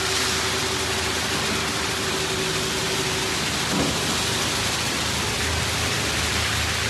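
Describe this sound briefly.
D&S IQ Express ST car wash machine spraying water over the car, a steady hiss heard from inside the car, with a steady machine hum underneath.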